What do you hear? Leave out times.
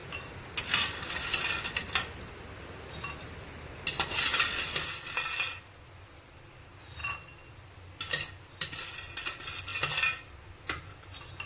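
A metal spoon clinking and scraping against a glass bowl while it shifts crisp fried ring murukku around.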